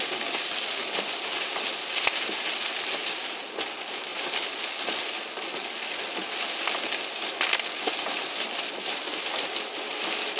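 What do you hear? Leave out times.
Heavy typhoon rain falling on a moving car, heard from inside the cabin as a steady loud hiss.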